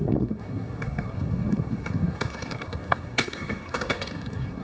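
Stunt scooter wheels rolling on asphalt, then a run of sharp clatters and knocks as the scooter's deck and wheels hit the ground when a flip trick is landed, the loudest about three and a half seconds in.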